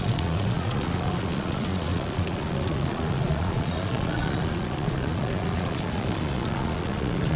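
Sturgeon pieces with dill and spring onions sizzling steadily in a hot frying pan just off the charcoal heat, an even hiss with faint crackles.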